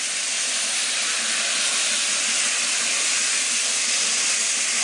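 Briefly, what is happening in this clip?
GWR Castle class 4-6-0 steam locomotive approaching with its train, its noise growing steadily louder as it draws near.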